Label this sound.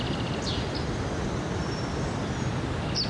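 songbird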